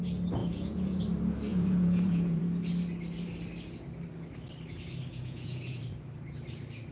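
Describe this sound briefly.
Birds chirping over and over in the background.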